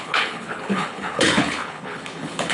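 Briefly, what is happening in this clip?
A dog and a cat wrestling on a wooden floor: scuffling and sharp knocks.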